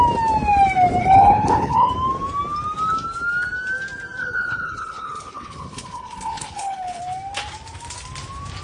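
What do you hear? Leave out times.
Emergency vehicle siren wailing in slow rises and falls.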